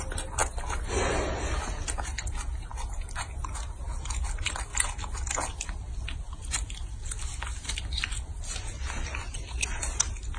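Baby macaque biting and chewing a small fruit, giving many short, irregular mouth clicks and smacks over a steady low hum.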